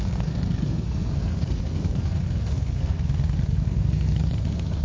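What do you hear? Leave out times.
Several V-twin cruiser motorcycles, Harley-Davidsons among them, riding past with a steady deep engine note from many bikes at once.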